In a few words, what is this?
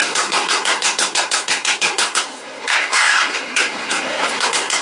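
power hammer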